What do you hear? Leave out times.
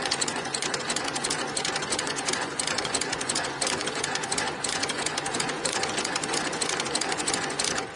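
Industrial shoe side-seam sole stitching machine running, a rapid, steady clatter of stitching as it sews around the edge of a sole.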